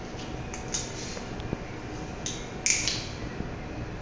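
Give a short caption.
Scattered light clicks and scrapes of orthodontic instruments being handled, at irregular moments over a low steady room background.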